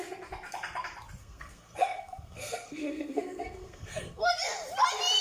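A child laughing and giggling in short fits, with some mumbled child speech; the loudest laughing comes near the end.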